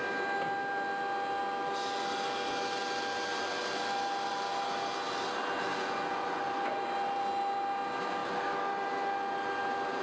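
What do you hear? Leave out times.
1325 CNC wood router with automatic tool changer, its spindle stopped for a tool change: a steady mechanical hum made of several held tones.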